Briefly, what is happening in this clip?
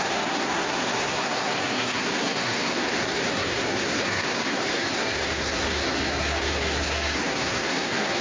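Small rocky hill stream flowing, a steady rush of water.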